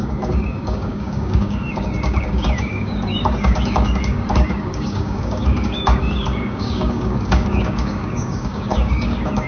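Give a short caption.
Typing on a Mac laptop keyboard: irregular soft keystroke clicks with occasional louder taps, while birds chirp in the background.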